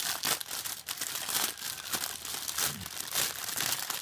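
Clear plastic bags holding model-kit runners crinkling and rustling as they are handled and lifted out of the box, a steady run of irregular crackles.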